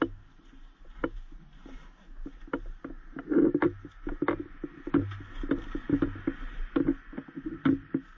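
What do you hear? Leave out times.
A nylon medical kit bag being handled and closed up: rustling with many scattered sharp clicks and knocks from its fittings and contents.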